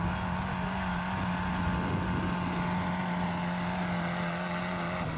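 Tractor diesel engine held at steady high revs, its pitch level, then the revs drop in two steps near the end.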